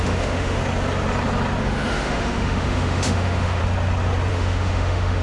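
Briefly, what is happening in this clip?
Semi truck's diesel engine idling steadily.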